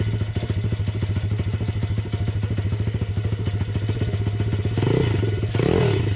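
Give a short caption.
MRF 140 RC-Z pit bike's four-stroke single-cylinder engine running for the first time, holding a steady fast idle.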